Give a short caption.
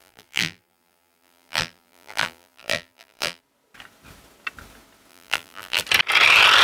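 Lego Technic plastic pieces being pressed and snapped together by hand.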